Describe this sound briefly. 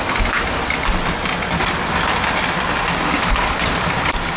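Model steam locomotive and passenger cars running along the track, a steady rolling hum with small clicks from the wheels over the rails.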